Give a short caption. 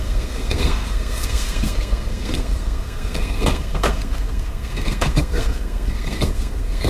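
Hand-held chisel cutting and clearing wood from a carved woodblock: irregular small clicks and scrapes of the blade in the wood, over a steady low hum.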